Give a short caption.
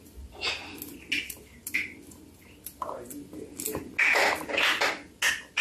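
Pomegranate seeds being picked out by hand and dropping into a plastic bowl: faint, scattered clicks and light taps.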